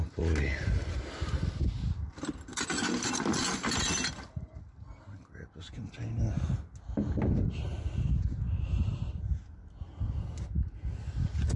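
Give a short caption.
Broken ceramic and glass shards clinking and clattering as they are handled and shifted.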